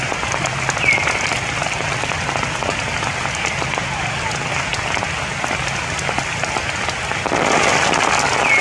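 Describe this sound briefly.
Rain falling on tree leaves.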